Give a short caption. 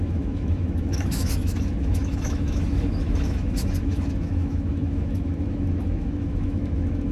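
Caterpillar 320D excavator's diesel engine running steadily, heard from inside the cab.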